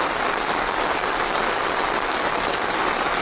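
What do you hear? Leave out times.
Steady rain falling: a dense, even hiss of countless drops, unchanging throughout.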